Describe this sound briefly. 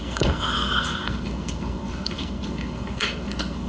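A handful of light, sharp clicks and taps at uneven intervals over quiet room tone.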